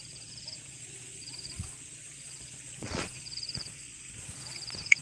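Insects chirping in a rice paddy: short, high, pulsed trills repeating about once a second over a steady high hum. A brief rush of noise comes about three seconds in, and a sharp click near the end.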